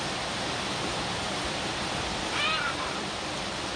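Heavy rain pouring steadily onto a paved driveway and garden foliage, with a brief high-pitched squeal from a child about two and a half seconds in.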